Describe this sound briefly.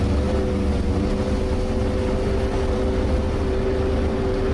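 The diesel engine of a Sherp all-terrain vehicle running steadily under load, with a heavy low rumble.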